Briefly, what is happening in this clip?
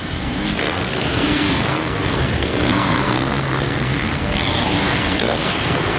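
Four-stroke supercross dirt bike engines revving hard and shutting off again and again as they race around the track, their pitch rising and falling repeatedly, with several bikes heard at once.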